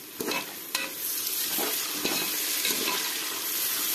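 Mint leaves and green chillies frying with onions in plenty of hot oil, stirred with a perforated steel skimmer against the pot. A couple of knocks of the skimmer near the start, then steady sizzling from about a second in.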